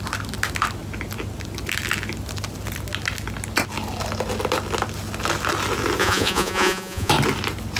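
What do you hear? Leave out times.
Close-miked crunching and chewing of chunks of cornstarch.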